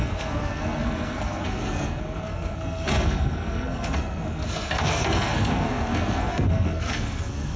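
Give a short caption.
Automated side-loader garbage truck working bins.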